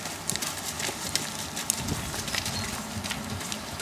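Hoofbeats of a ridden horse moving across a dirt arena: a run of short, soft, uneven clicks and thuds.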